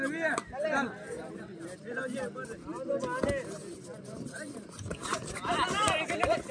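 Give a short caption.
Men's voices shouting and calling over one another around a kabaddi court.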